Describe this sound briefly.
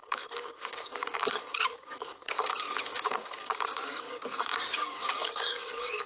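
Close, irregular clicks, taps and light scrapes of metal tweezers and fingertips working on the bare metal rear housing of an iPhone 13 Pro Max, picking at debris around the wireless charging coil during a back glass replacement.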